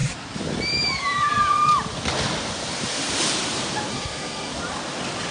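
Water rushing and splashing down a log flume ride's chute. A high voice rises and falls once about half a second in.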